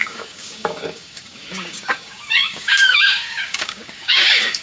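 Domestic chickens clucking, loudest in a run of bending calls about halfway through, with a short rasping burst near the end and light clicks and knocks in between.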